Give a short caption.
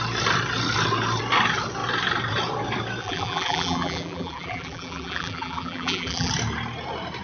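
Diesel engines of a JCB 3DX backhoe loader and a Mahindra 475 DI tractor running, with scattered knocks and clatter.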